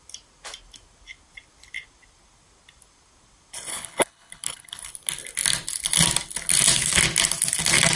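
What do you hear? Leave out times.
Popped popcorn crunching and crackling as it is crushed.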